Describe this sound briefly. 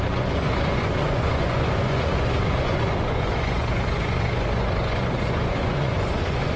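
Go-kart engine running steadily at racing speed, heard from a camera mounted on the kart itself.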